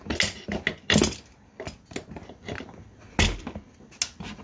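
Vice grips (locking pliers) being fitted and clamped onto the top of a front shock absorber shaft beside a ratcheting wrench: a series of short clicks and knocks, the loudest a little over three seconds in.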